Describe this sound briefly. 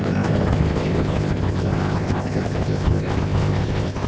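Steady rumble of a motorcycle under way, its engine running mixed with wind noise on the bike-mounted camera's microphone.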